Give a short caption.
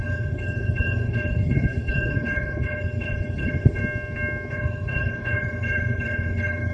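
Level-crossing warning bell ringing in a steady, even repeat over the low rumble of a VIA Rail Canadian's stainless-steel passenger cars rolling slowly through the crossing, with irregular knocks from the wheels and cars.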